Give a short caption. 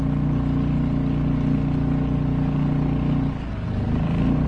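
Suzuki 2.5 hp single-cylinder four-stroke outboard motor running steadily, pushing a small kayak along a canal.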